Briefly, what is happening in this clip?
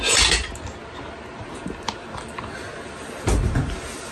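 Phone handling noise as the phone is propped in place.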